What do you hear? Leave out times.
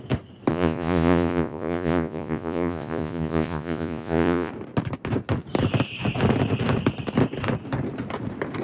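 Aerial fireworks going off in a dense barrage: rapid, overlapping bangs and crackles with hardly a pause.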